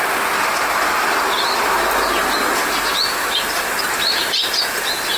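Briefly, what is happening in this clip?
Eurasian tree sparrows chirping.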